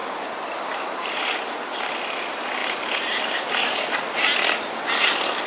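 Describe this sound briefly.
Otters swimming in a canal, with many short high chirps and splashes over a steady outdoor background.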